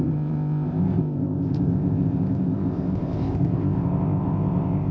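Car engine accelerating hard through the gears, its pitch climbing and dropping with two upshifts, about a second in and again about three and a half seconds in.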